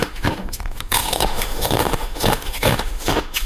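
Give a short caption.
Thin sheet ice frozen in a silicone mould being bitten and chewed, close-miked: a dense, continuous run of sharp crunches, cracks and crackles.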